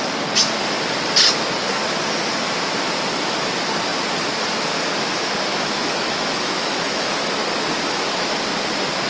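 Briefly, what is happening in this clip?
A long, steady distant rumble that goes on without a break, sounding much like a big truck driving by. Its source is unknown: it is taken for possible thunder but heard as too different from thunder.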